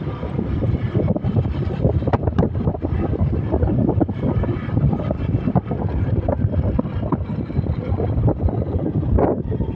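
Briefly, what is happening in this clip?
Motorcycle running along at a steady pace, mixed with heavy wind buffeting on the microphone and frequent short knocks and rattles.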